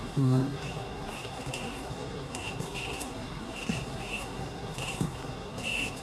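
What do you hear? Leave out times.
Paring knife peeling a raw potato by hand: a series of short, faint scrapes as the blade cuts around the skin, about a dozen strokes.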